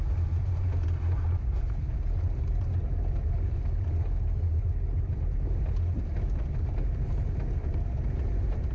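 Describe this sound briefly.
4x4's engine and tyres rumbling steadily as it drives over river gravel and shallow water, picked up close by a camera mounted on the bonnet.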